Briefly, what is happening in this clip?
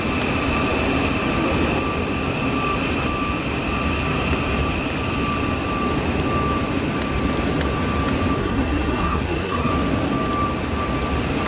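Electric multiple-unit trains at a station platform.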